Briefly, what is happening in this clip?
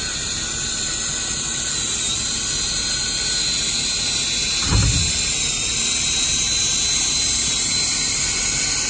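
Small electric motor and gear drive of a homemade mini RC tractor whining as it drives through snow, the pitch wandering up and down with speed. One dull thump late on.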